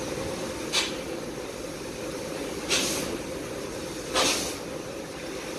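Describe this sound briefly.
Mitsubishi CNC laser cutter cutting 1.6 mm sheet-metal plate.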